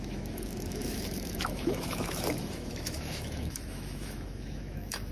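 Steady low wind rumble on the microphone, with a few sharp clicks and handling knocks from the spinning rod and reel as it is worked.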